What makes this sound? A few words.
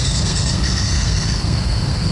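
bird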